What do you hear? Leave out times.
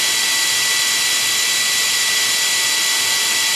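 Steady hiss with a few faint, unchanging high tones, the recording's own background noise.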